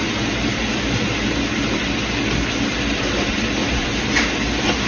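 Chunks of beef brisket frying in oil in a skillet: a steady sizzle, with a couple of faint clicks near the end.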